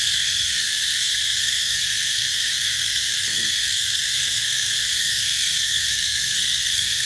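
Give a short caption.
Loud, steady chorus of insects buzzing in several high pitch bands at once.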